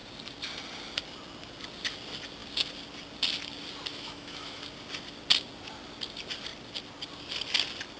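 Footsteps crunching on dry fallen leaves and twigs: irregular crackles that come thicker and louder near the end.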